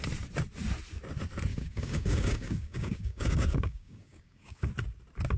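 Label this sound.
cabin filter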